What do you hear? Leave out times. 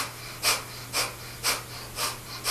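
Kapalabhati (breath of fire) breathing.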